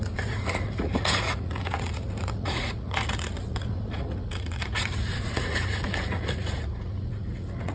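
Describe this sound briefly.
Scissors snipping through a sheet of printed scrapbook paper in a run of irregular cuts, with the paper rustling as it is handled.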